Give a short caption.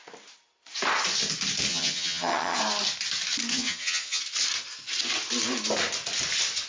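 Shiba Inu whining and whimpering excitedly in greeting, a sign of its owner coming home, while its claws click and skitter on a wooden floor as it bounds about.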